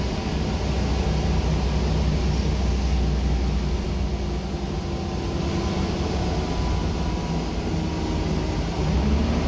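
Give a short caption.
Rear-mounted diesel engine of a Scania L94UB single-deck bus running under way, heard from inside the passenger saloon over road and body rumble. Its pitch climbs and drops back several times as the bus pulls and changes gear.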